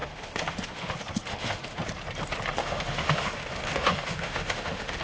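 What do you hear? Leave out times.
Horses' hooves clip-clopping and wooden cart wheels knocking and rattling over stony ground in an uneven run of knocks.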